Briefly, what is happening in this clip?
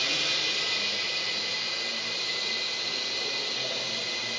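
Loud, high hiss of compressed air from the pneumatic debris cannon.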